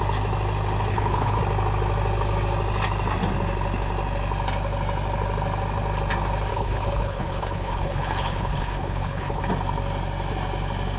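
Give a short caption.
JCB backhoe loader's diesel engine running steadily as the front bucket pushes and grades soil.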